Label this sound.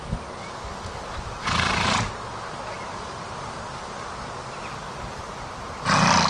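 horse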